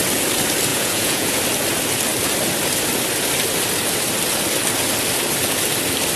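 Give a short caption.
Steady rush of flowing stream water, an even hiss with no distinct events.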